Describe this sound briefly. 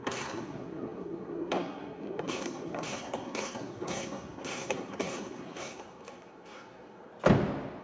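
A ratchet wrench clicking in short runs as the door bolts are tightened.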